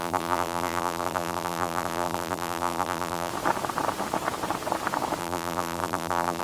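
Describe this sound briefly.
Water boiling in a small pot on a SOTO Windmaster gas-canister stove: a dense, steady crackle of bubbling.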